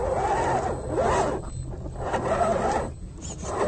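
Scale RC crawler's electric motor and gear train whining in about four throttle bursts, the pitch rising and falling with each as the truck crawls over mud and rock.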